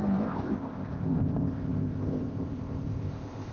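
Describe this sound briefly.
Sea-Doo RXT-X 260 RS jet ski's supercharged three-cylinder four-stroke engine on the throttle, its pitch wavering.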